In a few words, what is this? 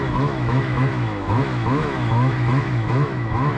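snowmobile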